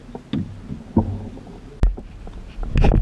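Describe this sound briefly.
Knocks and bumps from a fishing kayak and its gear being handled, over a low rumble.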